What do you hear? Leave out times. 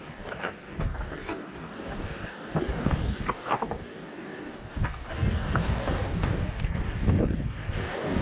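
Wind buffeting the microphone over waves washing onto a pebble beach, with scattered short crunches and clicks.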